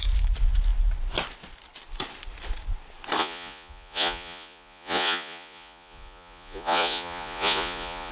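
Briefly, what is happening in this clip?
A machete chopping sugarcane stalks and leaves.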